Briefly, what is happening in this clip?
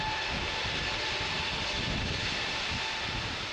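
Airbus A320neo's Pratt & Whitney PW1100G geared turbofans spooling up to takeoff thrust.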